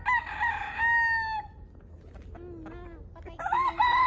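Native chicken roosters crowing: one long crow at the start and another beginning about three and a half seconds in, with softer short clucking calls between them.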